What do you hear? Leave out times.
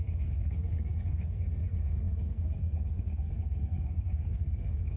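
Car engines idling close by: a steady, loud, low rumble with no revving, and faint voices in the background.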